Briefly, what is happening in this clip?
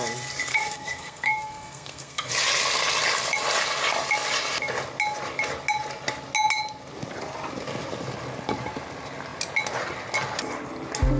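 Cooking sounds: a run of sharp clinks and knocks of a metal utensil.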